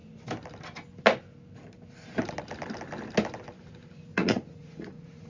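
Metal tools being handled at a lathe: a series of irregular clicks and knocks, roughly one a second, over a faint steady hum.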